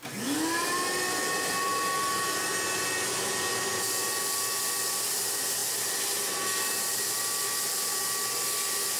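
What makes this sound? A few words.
shop vacuum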